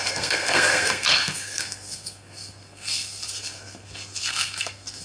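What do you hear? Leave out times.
A paper cube net being creased along its fold lines and shifted about by hand: faint, irregular rustles and soft scrapes of paper.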